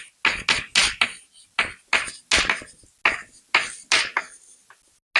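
Chalk writing on a blackboard: a quick run of short taps and scratches as each stroke of the figures is written, about three a second, with a pause of about a second near the end.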